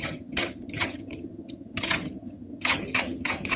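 3x3 speedcube being turned quickly by hand: a rapid run of sharp clicking layer turns, about a dozen, with a short pause a little before halfway.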